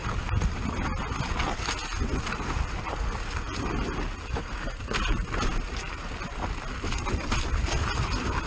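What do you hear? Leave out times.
Downhill mountain bike rolling fast over a dry dirt and rock trail: a steady rumble of tyres on gravel and wind buffeting the microphone, with the bike rattling and a few sharp knocks from rocks.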